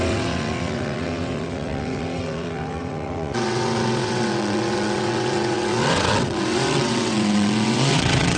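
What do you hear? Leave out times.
Burnout cars' engines revving hard, the pitch swooping up and down, with tyres spinning and squealing. Several short clips follow one another with abrupt cuts.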